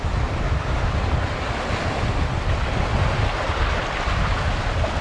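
Sea surf washing onto the shore, one wave building to its loudest a little after the middle, with wind buffeting the microphone.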